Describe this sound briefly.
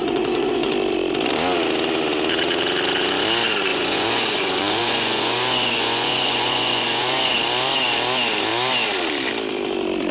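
Two-stroke chainsaw running while its bar cuts and trims the face of a square notch in a log. The engine pitch rises and falls repeatedly, dropping back briefly several times as the cuts are made.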